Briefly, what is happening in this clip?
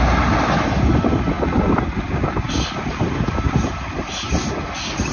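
1972 Mack RL600L dump truck's engine running at idle.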